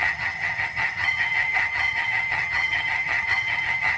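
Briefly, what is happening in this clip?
Sound-decoder steam chuffing from an Sn3 brass K-27 model locomotive's Tsunami DCC decoder, played through its small onboard speaker. The exhaust beats repeat evenly.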